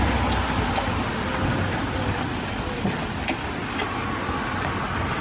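Steady rain falling, an even hiss with a few scattered sharp drip-like ticks.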